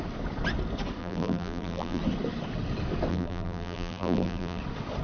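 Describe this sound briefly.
Wind on the microphone and choppy water lapping against a small boat's hull, a steady rush with scattered light knocks.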